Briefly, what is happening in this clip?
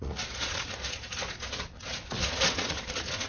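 Parchment paper crinkling and rustling in a stream of small crackles as hands pull at and fold it.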